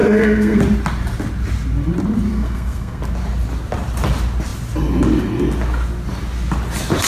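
Two men sparring: hard breathing and short grunts, with shoes tapping and scuffing on a wooden floor. A short, loud hiss of breath comes near the end.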